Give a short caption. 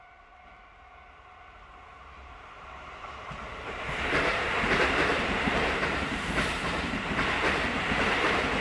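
A train passing over a level crossing.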